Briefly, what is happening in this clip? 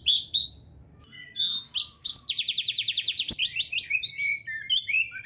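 Oriental magpie-robin singing: loud, varied phrases of whistles and chatter broken by short pauses, with several fast rattling trills.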